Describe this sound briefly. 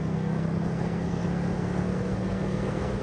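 A Mercedes-Benz car's engine, heard from inside the cabin on a race track.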